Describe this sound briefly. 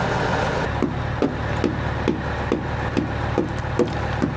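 Ice on a boat's deck being chipped with a hand tool.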